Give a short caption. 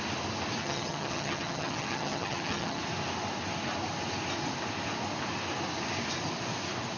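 FHS-1050 hot and cold film laminating machine running at production speed, its rollers and drive giving a steady, even mechanical noise with a faint rhythmic clatter.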